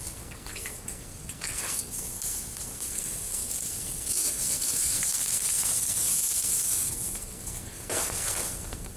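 Japanese maple leaves and twigs rustling and crackling as the branches are pushed aside and handled. It is loudest in a long swell through the middle, with another short burst near the end.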